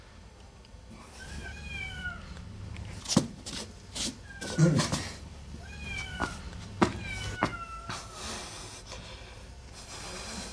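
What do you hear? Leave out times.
White kitten meowing several times: short, high calls that fall in pitch, with a few light knocks in between.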